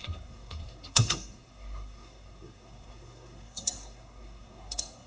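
A few faint, scattered computer keyboard clicks over near-silent room tone with a faint steady hum. The clearest click comes about a second in, and two smaller ones come near the end.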